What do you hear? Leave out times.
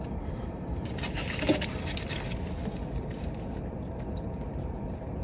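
Steady low rumble inside a parked car's cabin.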